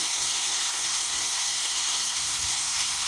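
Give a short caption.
Handheld electric angle grinder running steadily at high speed with a whine, its abrasive disc resurfacing the worn contact faces of steel engine rocker arms so the valve clearance can be set correctly.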